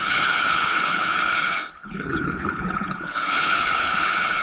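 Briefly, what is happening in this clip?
A scuba diver breathing through a regulator underwater.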